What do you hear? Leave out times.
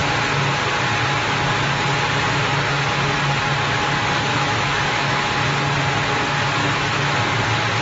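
Steady background noise: an even hiss with a low hum and a thin, steady high tone, unchanging throughout with no distinct events.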